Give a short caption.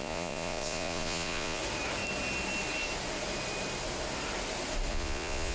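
Powered-on UV flatbed printer standing idle: a steady low electrical hum with a faint high-pitched tone that comes and goes in short stretches.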